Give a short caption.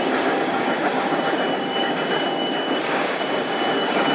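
Pad production-line machinery and conveyor running continuously: a steady, dense mechanical whirring and clatter with a thin high whine held through it.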